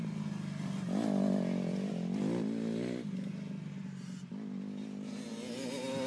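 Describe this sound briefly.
Motocross dirt bike being ridden round a dirt track, its engine revving up and falling back over and over as the rider works the throttle and changes gear.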